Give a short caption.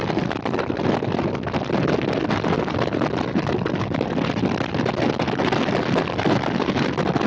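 Steady wind rush over the microphone of a camera riding on a moving motorcycle, mixed with the motorcycle's engine and road noise.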